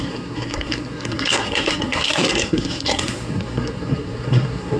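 Crinkling and tearing of a trading-card pack wrapper being ripped open by hand, loudest a little before halfway through.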